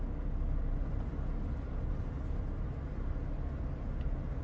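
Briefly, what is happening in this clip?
Steady low rumble of a car's road and engine noise heard inside the cabin while driving.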